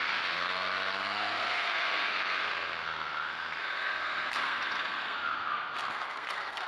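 Wind rushing past the airframe of a Top RC GeeBee R3R model plane as it comes in low to land, with a faint motor tone wavering in pitch. A single sharp knock about four and a half seconds in, then a cluster of knocks from about six seconds as the wheels touch down and roll on grass.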